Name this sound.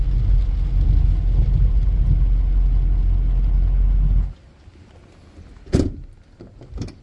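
pickup truck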